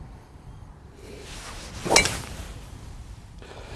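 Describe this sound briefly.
Golf driver striking a ball off the tee.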